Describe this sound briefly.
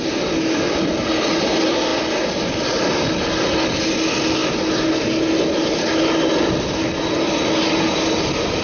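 Airbus A330-200's General Electric CF6 turbofans just after touchdown: the jet noise swells loud.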